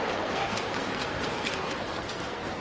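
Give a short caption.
Badminton rallies.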